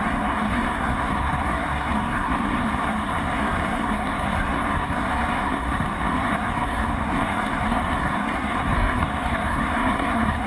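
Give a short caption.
Small Cox glow-fuel two-stroke model engine on a Shrike tether car, running flat out at a steady pitch as the car laps on its tether, heard close up from the onboard camera.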